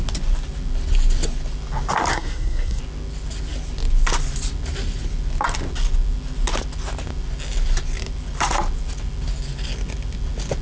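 Pokémon trading cards being slid one at a time from the back of a small hand-held stack to the front, each a short papery swish of card stock, about six in all.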